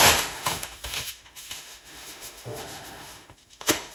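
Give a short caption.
A white mailer bag being torn open and crumpled by hand.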